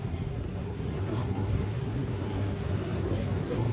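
Steady low rumble of road traffic on a busy city street, with a faint voice briefly about a second in.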